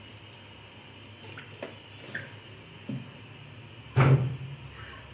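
Kitchen handling noises: a few light clicks, then one dull knock about three and a half seconds in, over a faint steady hiss.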